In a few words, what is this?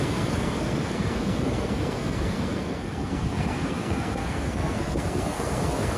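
ocean surf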